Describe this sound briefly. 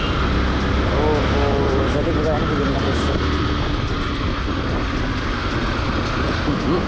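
Motorcycle engine running under the rider in traffic, its pitch climbing and dropping in steps as it accelerates and shifts gears.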